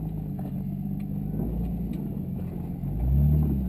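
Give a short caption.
Lifted Jeep Cherokee XJ's engine running at low revs while rock crawling.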